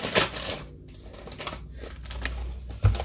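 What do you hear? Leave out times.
A cardboard box being torn open by hand: crinkling and tearing in a few short bursts.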